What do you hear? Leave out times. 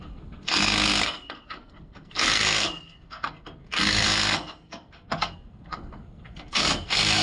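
Impact wrench hammering U-bolt nuts down on a trailer leaf spring in short bursts.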